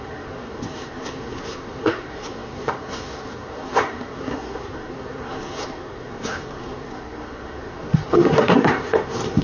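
A cat pawing and scrabbling inside a cardboard box: scattered light taps and scrapes on the cardboard, then a quick flurry of louder knocks and rustling about eight seconds in.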